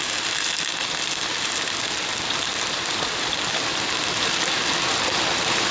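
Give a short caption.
Food sizzling in hot oil in a small frying pan over a wood fire.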